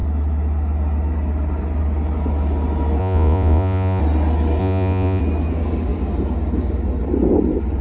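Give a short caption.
Long Island Rail Road diesel push-pull train of bilevel coaches passing, hauled by a DE30AC diesel-electric locomotive: a steady low engine rumble over the noise of wheels on the rails.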